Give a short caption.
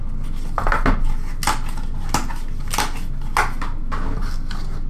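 Hands opening a sealed trading card box: the wrapper and cardboard tear and crinkle.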